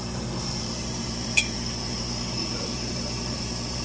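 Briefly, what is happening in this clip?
Steady machine hum made of several constant tones from a powered-on laser engraving machine and its equipment.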